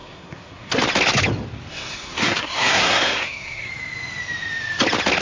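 Fireworks going off: several sudden noisy bursts, and a rocket whistling in flight with a tone that slowly falls in pitch over about two seconds before a last burst near the end.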